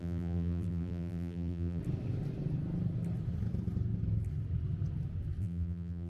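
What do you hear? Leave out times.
Street traffic: motorcycles and motorcycle tricycles running past, a steady low engine sound.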